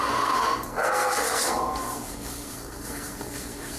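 Hands rubbing aftershave into the skin of the face and neck: two short rubs, the second about a second in.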